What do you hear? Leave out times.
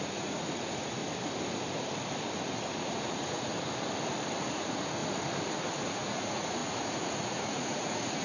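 Mountain stream rushing over rocks: a steady, full rush of water.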